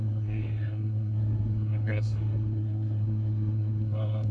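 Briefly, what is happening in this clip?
Steady low drone of a semi truck's engine and road noise heard from inside the cab, with a man talking over it.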